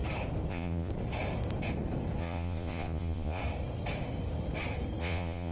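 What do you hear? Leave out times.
Narrow-gauge train running slowly, heard from aboard an open wagon.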